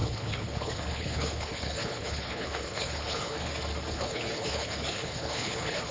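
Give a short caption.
Mustard spice paste sizzling and bubbling in hot oil in a metal kadhai over a high gas flame as it is stirred with a spatula, a steady crackle of fine ticks. This is the masala being fried down, its water cooking off.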